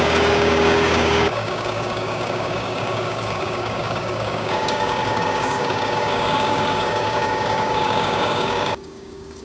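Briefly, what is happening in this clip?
Vertical milling machine running as an end mill cuts an aluminium block and a small drill bores holes in it, with a steady motor hum.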